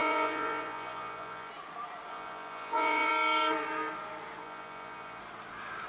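Horn of an Indian Railways WDP-4D diesel locomotive sounding two blasts about three seconds apart, each about a second long and made of several steady tones at once.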